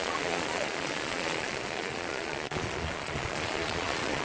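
Steady beach ambience: wind on the microphone and small waves lapping at the shore, with a momentary dropout a little past halfway.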